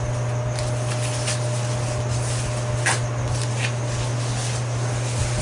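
Thin plastic protective wrap around a Cricut Maker being handled and pulled open. There is a sharp click just after the start and another about two and a half seconds in, with a brief rustle near the end as the wrap is drawn back. A steady low hum runs underneath.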